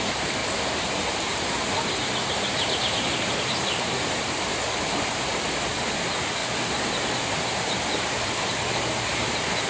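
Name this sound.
duckling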